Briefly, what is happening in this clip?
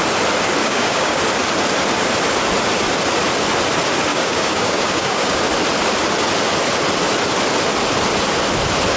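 Water rushing down a small rocky cascade.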